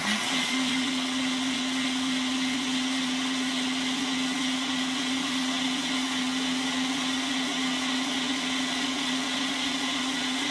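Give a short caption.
Ninja BL492UK Auto-IQ blender motor on its Blend program, blending strawberries, milk and ice cream.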